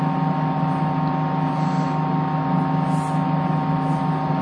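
Computer case fans running on a fan controller: a steady, even hum with a few held tones.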